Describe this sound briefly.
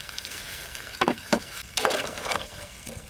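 A knife taps lightly on a wooden cutting board now and then.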